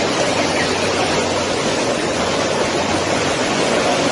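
Fast-flowing muddy river in flood: a steady rush of water.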